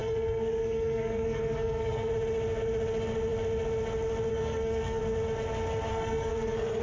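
Racing quadcopter's four Racestar 2205 2300kv brushless motors spinning 5045 two-blade props, giving a steady whine that holds nearly one pitch in cruising flight, over a rush of air.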